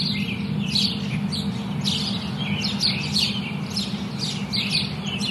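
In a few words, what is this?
birds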